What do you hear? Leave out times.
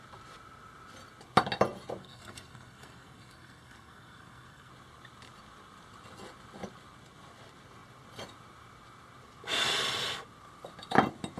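Handling noise on a wooden workbench: a few scattered knocks and clinks as a plastic part and tools are moved and set down.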